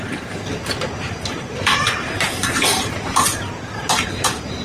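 Eating sounds at a meal table: a handful of short, sharp clicks and smacks, about six of them, starting about two seconds in, from chewing and cutlery on plates.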